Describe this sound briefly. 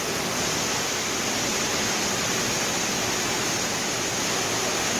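Waterfall pouring down close over the microphone: a loud, steady rush of falling water.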